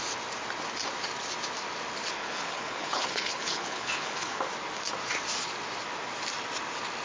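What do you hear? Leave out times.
Soft, irregular clicks and rustles of a metal crochet hook and yarn being worked by hand, stitching single crochets, over a faint steady hiss.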